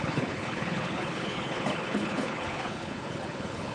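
Street traffic ambience: a vehicle engine running steadily, with people's voices in the background and a few brief ticks about halfway through.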